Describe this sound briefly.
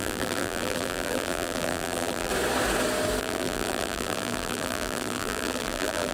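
Bandit Beast 4680 tracked wood grinder running as it grinds logs and stump pieces: a steady engine and machine hum with an uneven low throb beneath.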